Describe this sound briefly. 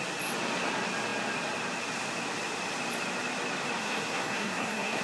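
Bulldozer working, its engine running steadily.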